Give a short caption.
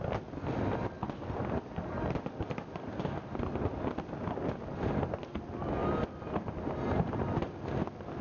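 Aerial firework shells bursting in a rapid, near-continuous barrage of overlapping booms and crackles, with no pause between them.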